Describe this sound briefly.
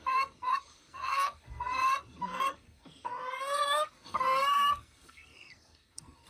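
Boris Brown laying hens cackling loudly: runs of short, rapidly repeated clucks broken by longer drawn-out calls.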